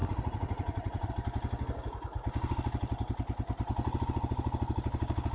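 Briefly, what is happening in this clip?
Motorcycle engine running under way, its exhaust pulses a steady low beat.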